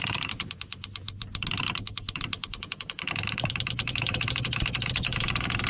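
Clicker on a conventional fishing reel ratcheting rapidly as line is pulled off the spool, the click rate speeding up and slowing down. A low steady hum runs underneath.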